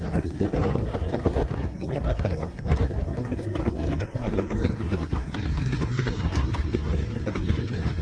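Heavy wind buffeting on the microphone over a speedboat's outboard motors running at high speed, about 40 mph, with the rush of its wake and spray. Steady throughout.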